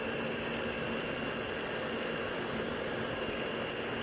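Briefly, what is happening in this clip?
Electric hand mixer running steadily at low speed, its two beaters whisking a runny egg, oil, orange juice and sugar mixture, with a constant motor whine.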